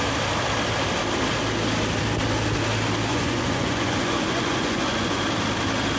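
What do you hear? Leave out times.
Steady cabin noise of a car driving slowly uphill.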